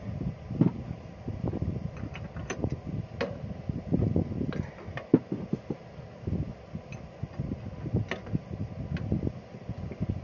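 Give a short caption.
A 15/16 wrench turning a nut on a bolt of a steel lawn-tractor hitch bracket: irregular metal clicks and clinks as the nut is snugged down.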